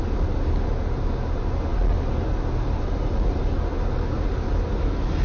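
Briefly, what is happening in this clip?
Steady low road and engine rumble inside a car cabin at highway speed, picked up by a dashcam.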